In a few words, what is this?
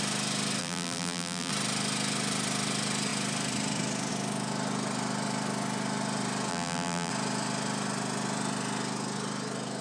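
vehicle engine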